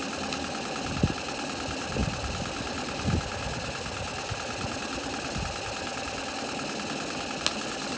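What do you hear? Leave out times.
Maxitrak 1-inch scale model Burrell traction engine running under steam, its cylinder, crosshead and valve gear working with a fast, even mechanical beat.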